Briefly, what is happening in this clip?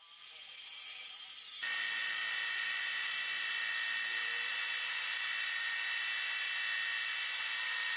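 Metal lathe running, turning a spinning round metal bar with a turning tool, with a steady high whine and hiss from the cut and the machine.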